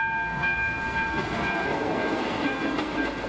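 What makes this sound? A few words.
crossing bell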